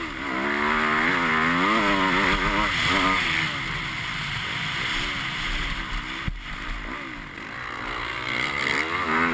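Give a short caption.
Motocross bike's engine heard from an on-board camera, revving up and falling back over and over as the throttle is worked through jumps and turns.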